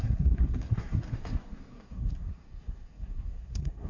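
Mountain bike riding fast down a dirt singletrack, heard from a helmet-mounted camera: a loud, uneven rumble with irregular knocks and rattles as the bike goes over bumps.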